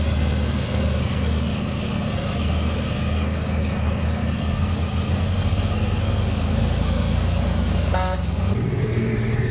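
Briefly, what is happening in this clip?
Diesel truck engines of a Cummins cabover semi and Duramax pickups running hard at full throttle under a heavy pulling load, loud and steady.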